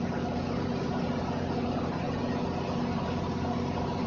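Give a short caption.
An engine idling steadily: a constant low hum that does not change.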